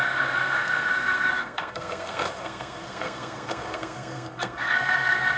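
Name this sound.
cutting machine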